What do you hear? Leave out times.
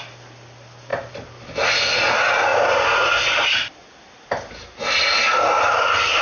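Stanley S18 steel block plane taking strokes along the edge of a walnut board and cutting fine shavings.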